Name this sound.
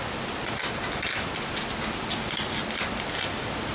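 sticker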